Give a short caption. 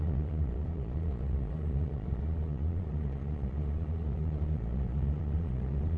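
Steady cab drone of a Mercedes Actros lorry cruising on the motorway: diesel engine and tyre and road noise heard from inside the cab, heaviest in the low end and unchanging throughout.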